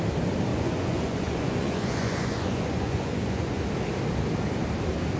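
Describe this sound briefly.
Steady rushing of a swollen, fast-flowing mountain river pouring over rapids.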